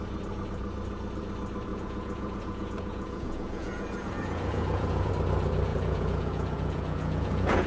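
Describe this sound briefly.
Nissan 240SX engine idling steadily, freshly started.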